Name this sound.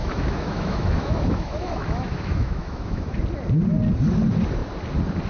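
wind and surf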